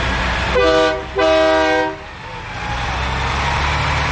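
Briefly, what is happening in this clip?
Diesel semi trucks idling with a steady low rumble.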